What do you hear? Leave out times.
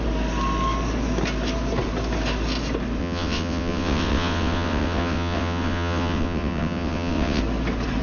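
Bobcat E42 mini excavator's diesel engine running steadily under work, with scattered clicks and knocks from the machine as it digs.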